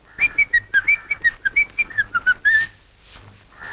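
A person whistling a quick tune: about a dozen short, clear notes that hop up and down in pitch over some two and a half seconds.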